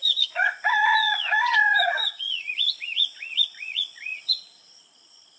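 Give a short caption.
Wild birds singing: one bird repeats quick, high chirping phrases in two long bouts.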